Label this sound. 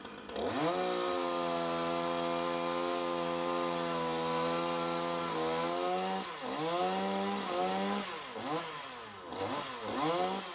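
chainsaw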